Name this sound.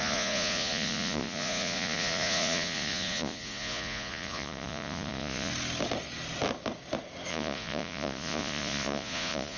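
fireworks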